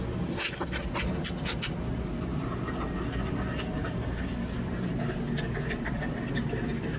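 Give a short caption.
Plastic spoon stirring a drink in a ceramic mug.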